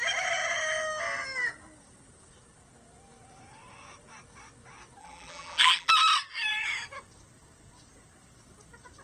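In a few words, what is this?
rooster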